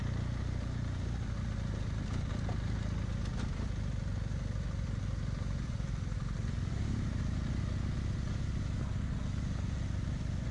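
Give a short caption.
BMW R1200GS Adventure's boxer twin engine running steadily as the motorcycle rides a rough gravel track, heard from the bike itself, its pitch nearly flat.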